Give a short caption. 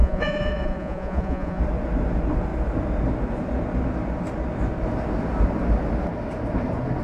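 Bombardier Flexity Outlook streetcar's electric traction drive whining inside the car, its steady tones shifting in pitch as it moves.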